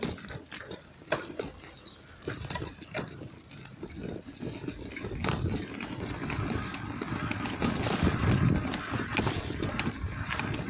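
A bicycle rattling over a cobblestone street: tyres rumbling with a run of irregular clicks and knocks, getting louder and busier about halfway through.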